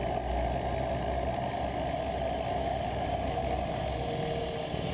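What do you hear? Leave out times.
Steady wind and road noise picked up by a bike-mounted GoPro Hero 2 while riding through city traffic.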